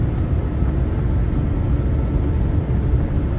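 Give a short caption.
Steady cabin noise of a Boeing 787-9 airliner in flight: an even, unbroken low rumble of engines and rushing air.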